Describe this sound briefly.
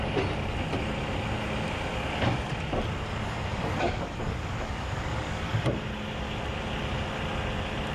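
Heavy wrecker's diesel engine running steadily to power the hydraulics while the boom and winch control levers are worked, with a few short sharp knocks scattered through.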